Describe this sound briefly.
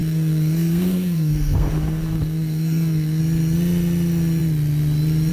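Drone motors and propellers, heard close up from the drone's own camera.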